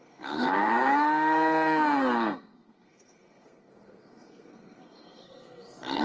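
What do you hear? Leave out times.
Cow mooing.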